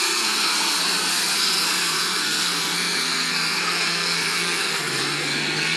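Turbocharged diesel pulling truck engine running flat out under load as it drags a weight-transfer sled, turbos whistling. Loud and steady, its pitch sagging briefly about four and a half seconds in and then recovering.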